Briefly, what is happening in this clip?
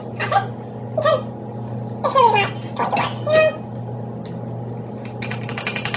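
Several short, high-pitched vocal sounds with rising and falling pitch.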